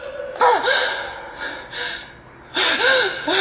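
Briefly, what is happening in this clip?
A woman gasping and crying out in distress: a string of short, strained vocal gasps whose pitch rises and falls.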